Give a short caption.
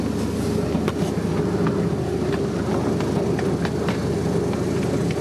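Miniature railway train running steadily along the track, heard from an open passenger car: a continuous low rumble with a few light clicks scattered through it.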